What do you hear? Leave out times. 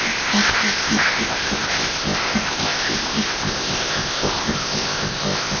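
Narrow-gauge Zillertalbahn steam train pulling out: a loud steady hiss of steam from the locomotive.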